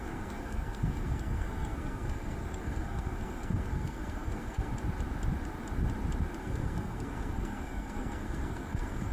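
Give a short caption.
Prego air fryer's clockwork timer ticking steadily while the fan runs with a faint steady hum, as it counts down a cooking cycle. Uneven low wind rumble on the microphone is the loudest sound.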